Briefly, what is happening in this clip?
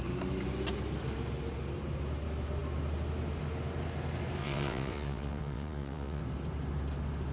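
A 1977 Plymouth Fury's engine idling steadily as a low hum, with the car standing still.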